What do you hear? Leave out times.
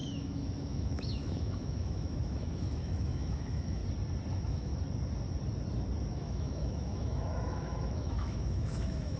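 Outdoor ambience: a steady high-pitched insect drone, with short downward-sliding bird chirps a few times, over a low background rumble.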